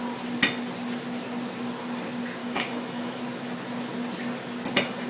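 Three small sharp clicks about two seconds apart, as wire connectors are pushed into the sockets on modular LED boards, over a steady low hum.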